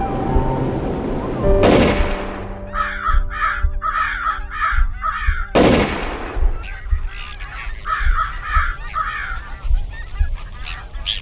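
Geese honking in a series of repeated calls, with two loud sudden bursts about one and a half and five and a half seconds in.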